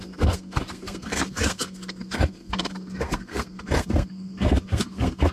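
Carving gouge cutting out the bowl of a wooden spoon blank: a quick, irregular run of sharp chips and knocks, about three or four a second, over a faint steady hum.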